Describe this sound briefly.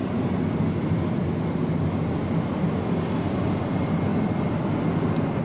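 Steady in-flight cabin noise inside a Boeing 777-300ER airliner: the even rush of airflow and engines.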